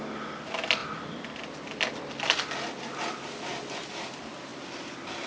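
A few short, sharp crackles and rustles of dry palm fronds being pulled and broken by hand, over a faint steady background hum.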